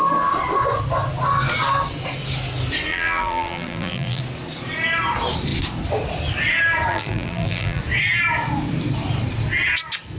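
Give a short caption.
An animal's cries, repeated several times, each falling in pitch, over a steady low hum.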